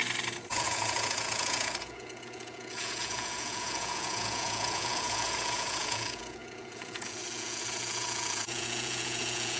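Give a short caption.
Wood lathe running with a steady motor hum while a bowl gouge cuts the inside of a spinning wet ambrosia maple bowl, giving a rough, continuous scraping hiss of shavings peeling off. The cutting noise stops briefly several times as the tool comes off the wood.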